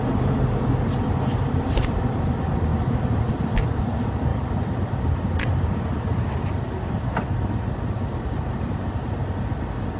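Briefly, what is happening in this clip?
Outdoor background.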